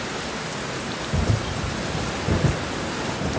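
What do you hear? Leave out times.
Steady heavy rain with low rumbles of thunder rolling in and out. There are two short rumbles.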